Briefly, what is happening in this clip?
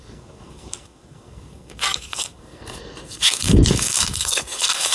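Trading cards being flipped one by one off a stack, a soft tick with each card.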